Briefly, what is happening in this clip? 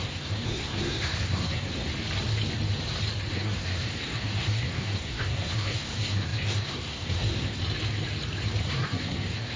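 Kitchen tap running steadily into a stainless steel sink as hands are washed under the stream.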